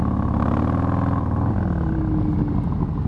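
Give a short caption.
Harley-Davidson Low Rider S motorcycle with a 131 cubic-inch Milwaukee-Eight V-twin and S&S Super Street race-only 2-into-1 exhaust, running hard on a winding road. Its pitch climbs and drops again and again as the rider accelerates and rolls off the throttle.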